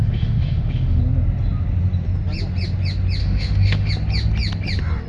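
A bird calls a quick run of about eleven short, falling notes, roughly four a second, starting about halfway in. Fainter chirps come before it, and a steady low rumble runs underneath.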